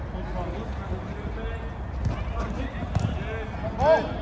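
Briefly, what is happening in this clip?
A football being kicked on an artificial-turf pitch.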